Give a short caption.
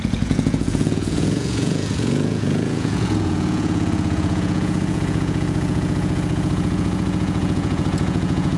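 Honda CX400 Euro's V-twin engine breathing through a WR'S aftermarket slip-on muffler. It is blipped up and down several times.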